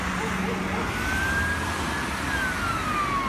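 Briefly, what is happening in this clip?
Road traffic running by.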